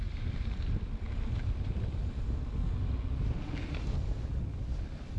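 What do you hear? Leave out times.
Wind buffeting the microphone on a fast mountain-bike descent, with a steady rattle and knocks from the bike over rough, steep trail.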